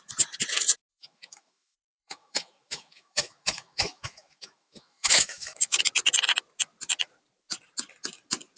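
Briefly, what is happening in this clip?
A rock hammering metal tent stakes into the ground.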